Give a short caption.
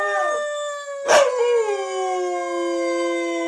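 Wolf-dog hybrid howling.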